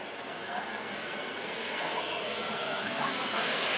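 A motor vehicle's engine and road noise growing steadily louder as it approaches, with people talking faintly in the background.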